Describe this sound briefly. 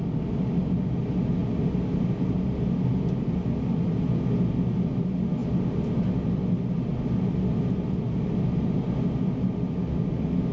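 Steady flight-deck noise of a Boeing 767-300ER on final approach: airflow and engine noise heard inside the cockpit as an even low rumble with faint steady tones above it.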